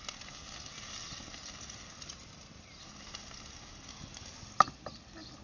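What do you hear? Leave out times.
Food frying in a pan over an open wood fire.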